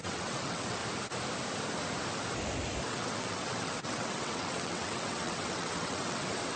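Waterfall pouring down inside a cave: a steady, even rush of falling water.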